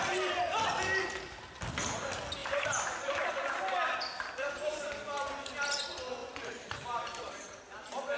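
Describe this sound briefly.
Futsal game sounds in a large sports hall: repeated knocks of the futsal ball being kicked and bouncing on the hard court, under voices shouting, with the hall's echo.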